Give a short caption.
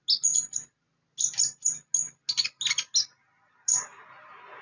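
Male van Hasselt's sunbird (kolibri ninja) singing.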